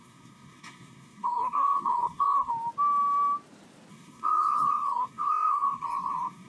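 A person whistling a short tune in two phrases, each about two seconds long, with the pitch stepping and sliding up and down.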